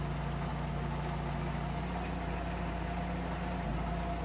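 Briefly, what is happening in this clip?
Ditch Witch compact tracked trencher, its engine running steadily under load while the digging chain cuts a trench through the soil.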